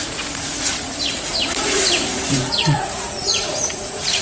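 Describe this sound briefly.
Rural outdoor ambience.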